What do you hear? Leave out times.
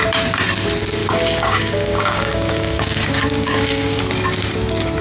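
A metal spoon scraping and clicking against a black iron frying pan as fried chicken pieces are pushed out onto a plate, with a light sizzle from the still-hot oil. There are many short scrapes and taps throughout.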